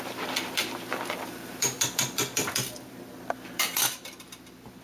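Wire whisk clinking against the sides of a metal stock pot as liquid custard is whisked. The strikes come in a quick run of about six a second, from about two seconds in, and end with two loud knocks just before four seconds.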